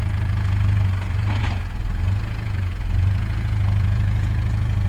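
Land Rover Discovery's 300Tdi four-cylinder turbodiesel running steadily at low revs as the vehicle crawls over a dirt mound, a low rumble.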